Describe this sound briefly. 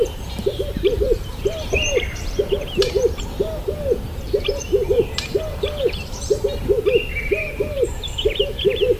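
A steady chorus of low hooting calls in quick runs of two or three, repeating over and over, with scattered higher bird chirps and whistles above it and a steady low rumble underneath.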